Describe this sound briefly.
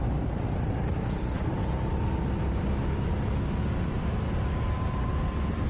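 Go-kart engine running hard, its pitch rising and falling repeatedly as the kart speeds up on the straights and slows for the corners, over a steady low rush of wind on the onboard microphone.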